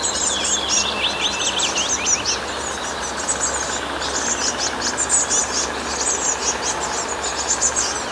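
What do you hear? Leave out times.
Songbird nestlings calling from the nest: bursts of rapid, high-pitched chirps repeating throughout, with now and then a lower run of notes that falls in pitch.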